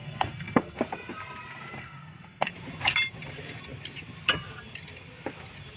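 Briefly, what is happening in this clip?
Irregular metallic clicks and clinks of a ring spanner working the mounting bolts of a Mahindra XUV500's AC compressor.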